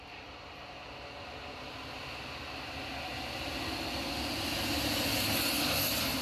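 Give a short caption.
A vehicle passes by.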